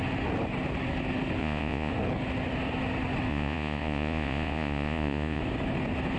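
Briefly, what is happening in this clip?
BMW R 1250 GS Adventure Rally's boxer-twin engine running at steady speed under a heavy rush of wind and road noise, heard from the rider's seat.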